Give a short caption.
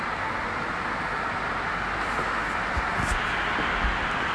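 A steady hiss of background noise.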